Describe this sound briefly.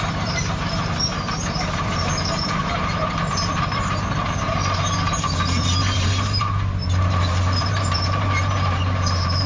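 Diesel engines of heavy earthmoving machinery running steadily.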